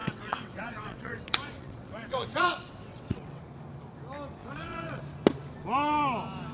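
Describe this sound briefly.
Ambient sound of a baseball game: scattered voices and shouts from players and spectators.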